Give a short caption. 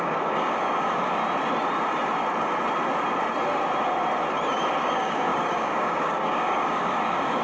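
Steady, loud rushing roar of a crowd picked up by a camcorder microphone, with faint wavering high voices above it.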